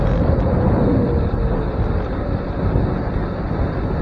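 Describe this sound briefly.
Wind rushing over a bicycle's handlebar-mounted camera microphone, mixed with tyre and road rumble while riding downhill. It grows gradually quieter as the bike slows toward an intersection.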